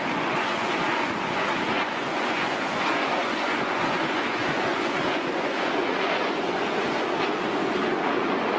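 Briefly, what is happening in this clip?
Formation of Aermacchi MB-339 jet trainers flying past.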